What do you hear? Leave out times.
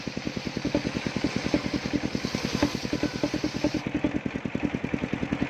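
Engine-driven table circular saw running steadily, its large blade ripping coconut trunk into boards. Each cut lays a high hiss over the steady engine note, in two longer stretches and a few shorter ones.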